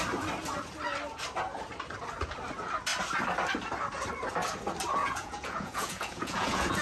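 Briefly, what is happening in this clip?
Domestic chickens clucking, many short overlapping calls, with scattered knocks and rustling.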